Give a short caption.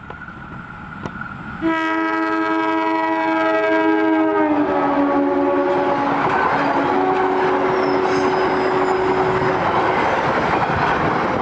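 Diesel-hauled passenger train passing close.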